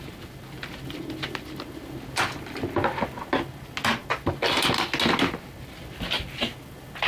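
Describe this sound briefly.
Plastic packaging from a motherboard box being handled.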